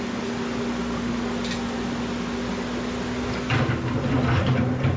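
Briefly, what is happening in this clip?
Menzi Muck spider excavator running, its engine and hydraulics giving a steady hum over a low rumble that swells as the machine works. Sharp knocks of stone come at scattered moments as the bucket moves among boulders.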